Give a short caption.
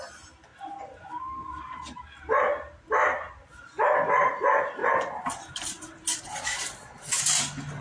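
A dog barking in repeated bouts of quick barks, with a few light knocks and taps in between.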